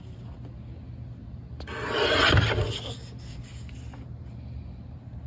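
X-Acto paper trimmer's sliding cutting head drawn once along its rail through a sheet of sticker labels. It makes a swish about two seconds in that swells for about a second and peaks in a sharp click.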